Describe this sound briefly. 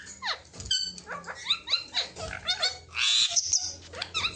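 Alexandrine parakeets giving loud, harsh squawks and chatter: quick runs of calls that slide down in pitch.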